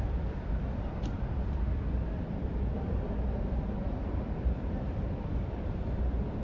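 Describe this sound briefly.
Steady background noise of a large exhibition hall: a low hum under an even wash of distant noise.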